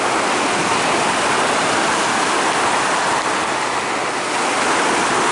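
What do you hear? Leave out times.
Small waves breaking and washing in the shallows.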